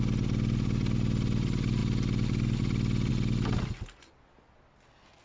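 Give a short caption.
A custom BMW R nineT's air/oil-cooled boxer twin idles steadily through a full Akrapovic titanium exhaust.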